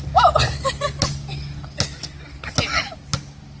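A basketball bouncing on an outdoor asphalt court: four sharp bounces, unevenly spaced, about a second in, at two seconds and twice near the end.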